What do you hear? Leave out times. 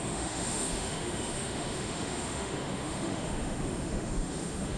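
Jet aircraft engines running: a steady rumble and hiss under a high whine.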